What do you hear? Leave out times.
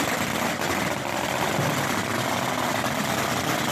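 String of firecrackers going off in a dense, rapid crackle of many small bangs.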